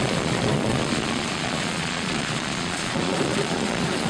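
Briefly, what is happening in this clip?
Steady rain and flash-flood water running across a desert street.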